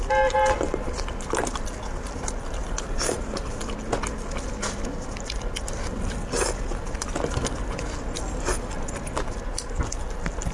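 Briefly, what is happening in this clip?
Close-miked eating sounds: irregular crackles and clicks as seafood shells are cracked and pulled apart by hand, with chewing.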